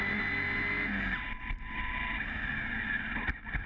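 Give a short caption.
Tenshock X802 2100Kv brushless motor driving a Team Associated RC8.2e 1/8-scale electric buggy, heard from a camera mounted on the car. It gives a high whine that rises in pitch with each burst of throttle and levels off at speed, over and over, above constant road noise from the tyres on asphalt.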